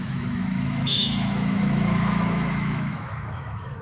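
A motor vehicle's engine running steadily, then fading away near the end. A brief high squeak about a second in.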